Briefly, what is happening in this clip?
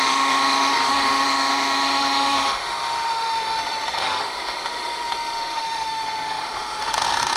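Small engine of a motorized bicycle under way.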